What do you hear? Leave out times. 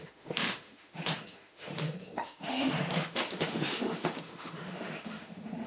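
Doberman Pinschers growling in play while tugging and shaking a fleece blanket between them, the growls coming in irregular bursts.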